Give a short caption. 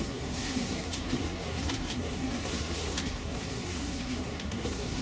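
Inside a moving tour coach: a steady low rumble of engine and road, with light clicks and rattles scattered through it.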